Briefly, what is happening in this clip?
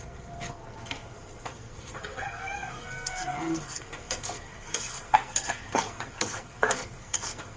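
Chickens clucking and crowing in the background over a low steady hum.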